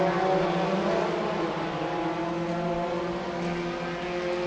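Kyosho dNaNo 1/32-scale micro RC cars racing, their small electric motors giving a steady whine of several pitches together.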